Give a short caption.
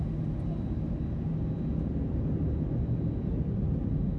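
Airbus A320-214's CFM56 jet engines at low taxi thrust, heard from inside the cabin as a steady low rumble while the aircraft lines up on the runway.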